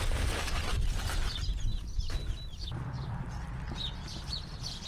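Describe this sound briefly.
A heavy cast-iron pan knocks down on a wooden board.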